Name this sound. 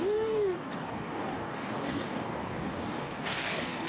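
landing net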